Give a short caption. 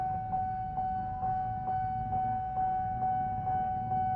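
Railway level-crossing warning bell sounding a steady ringing tone in quick, even pulses, the signal that a train is coming.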